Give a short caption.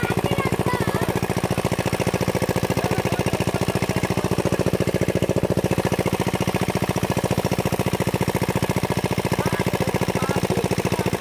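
Small engine of a tubewell pump set running steadily, with a rapid, even knocking beat.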